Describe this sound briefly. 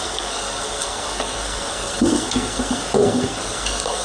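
Pieces of cut okra dropping into a steel bowl of water.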